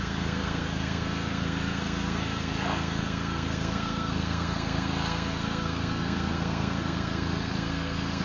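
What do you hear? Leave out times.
Pressure washer running steadily: a motor hum under the hiss of the high-pressure water jet spraying a metal rack.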